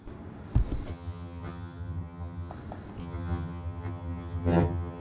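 A small child biting and chewing corn on the cob: scattered soft crunches and clicks, with a knock just under a second in and a louder thump near the end.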